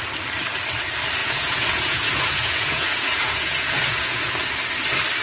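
Onions, peppers and tomatoes frying in a hot pan, a steady sizzle, with one short knock right at the start.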